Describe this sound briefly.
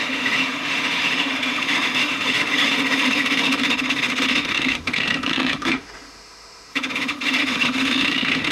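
Turning tool cutting into a square sapele blank spinning on a wood lathe at about 500 rpm, the edge striking the blank's corners as it roughs it toward round, tearing out as it goes.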